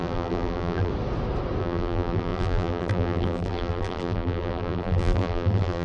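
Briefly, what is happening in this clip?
Steady road and engine noise heard from inside a car cruising along a highway.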